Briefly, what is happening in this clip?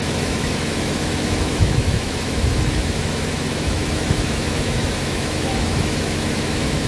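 Electric pedestal fan running with a steady rushing noise and a low hum, with occasional low bumps.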